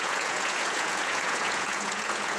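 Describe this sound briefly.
Audience at a boxing gala applauding.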